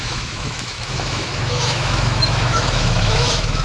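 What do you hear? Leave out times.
Heavy diesel earthmoving machinery running under load.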